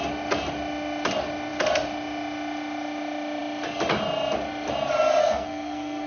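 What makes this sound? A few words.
woodworking machine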